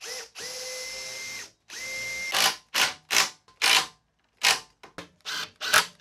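Cordless drill running in two steady bursts with a constant whine, boring pilot holes in plywood. From about two and a half seconds in, a string of short loud bursts as a Makita cordless impact driver drives screws into the plywood.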